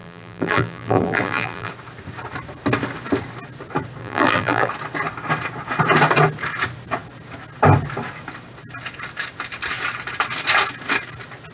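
Cardboard trading-card blaster box being pried open by hand and its foil packs handled: irregular rustling, crinkling and scraping, with one sharp knock about eight seconds in.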